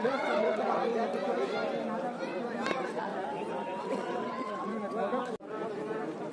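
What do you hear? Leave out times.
A crowd of men talking and calling over one another at close range.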